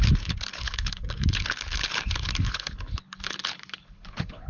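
Rapid, irregular clicking and clattering with a few low knocks, like gear being handled on a boat deck.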